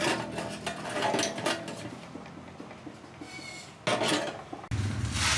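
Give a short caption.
Light metallic clinks and taps of thin steel wire hangers against a steel-mesh flower pot as they are hooked on.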